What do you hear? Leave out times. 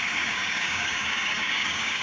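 DCC sound decoders in two model Class 37 diesel locomotives play a steady English Electric diesel engine drone through their small onboard speakers.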